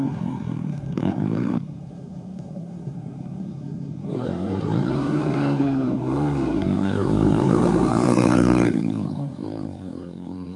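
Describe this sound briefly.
Honda Grom's 125 cc single-cylinder engine revving and running as the small motorcycle rides by, its pitch climbing and falling with the throttle again and again across several cut-together clips.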